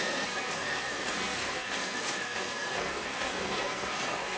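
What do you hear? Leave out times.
MagneGas2 torch flame hissing steadily as it plays on a piece of tungsten, with a faint wavering whistle.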